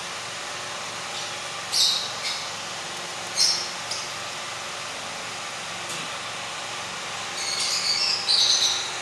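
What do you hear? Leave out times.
Lovebirds chirping in short scattered bouts over a steady background hum.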